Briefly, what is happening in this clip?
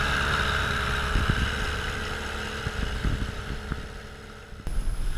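Small boat's outboard motor running at a steady speed with a constant hum, over a steady rush of water and wind, with irregular low thumps of wind buffeting or the hull slapping the chop.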